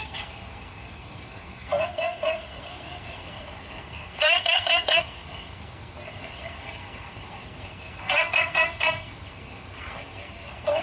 青蛙ㄚ 婆的家, Puli Township - In Bed and Breakfasts
Frog calls, Insect sounds
Zoom H2n MS+XY